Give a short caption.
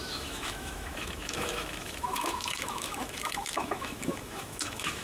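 Scattered small clicks and crinkles of a cabbage-leaf wrap of boiled pork intestine and cucumber being folded by hand and pressed into a bowl of sauce, with a chicken clucking a few times in the background.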